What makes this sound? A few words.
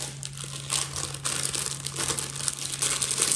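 plastic bag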